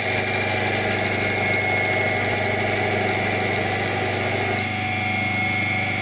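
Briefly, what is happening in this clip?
Copper-wheel glass engraving lathe running with a steady low hum.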